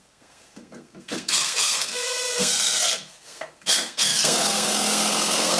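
DeWalt DCF787 18V brushless impact driver running under load into a block of softwood in two bursts. The first, about a second in, rises and falls in pitch. After a click, a steady run of about two seconds stops just before the end.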